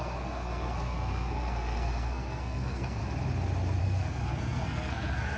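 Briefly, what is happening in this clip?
Diesel engine of a converted log skidder used as a boat-launch tractor, idling steadily.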